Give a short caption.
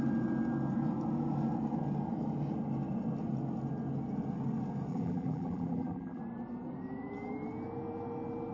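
1/10-scale RC tank running, a steady mechanical drone with a thin whine that slowly shifts in pitch.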